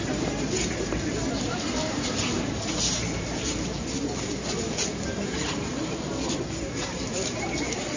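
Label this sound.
crowd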